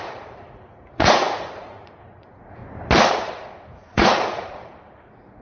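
Beretta 92 Inox 9mm pistol firing four single shots at an uneven pace, about one to two seconds apart, each shot followed by a short echo that trails away.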